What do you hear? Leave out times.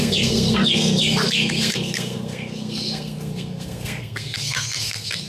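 Black-winged starlings (jalak putih) calling.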